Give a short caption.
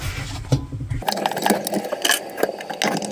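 Small, scattered clicks and light metallic rattles as a screw is set and driven into the dishwasher's plastic pump cover.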